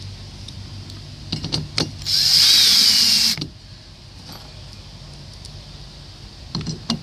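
Cordless drill driving screws into an aluminium transom plate on a plastic kayak. A few clicks come first, then a motor run of just over a second with a high whine that falls as the drill stops. More clicks follow, and the drill starts again near the end.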